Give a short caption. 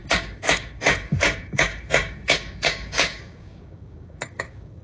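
Small hammer tapping a core (freeze) plug on a Chevy 454 big-block engine block, metal on metal with a short ring.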